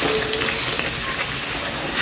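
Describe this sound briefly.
Hot sugar syrup being poured slowly into semolina roasted in ghee, sizzling as it hits the pan, with a spoon stirring and scraping through the mixture.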